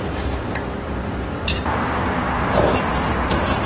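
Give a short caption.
Small clicks, taps and rubbing from hands working on a laser cutter's parts: a screwdriver at a panel, a wire connector and plastic water-tube fittings on the glass laser tube, heard as scattered sharp ticks over a faint steady hum.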